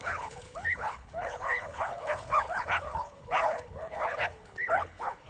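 A pack of dogs barking and yipping over one another, several calls a second, with high rising yelps mixed in: excited barking of dogs at play.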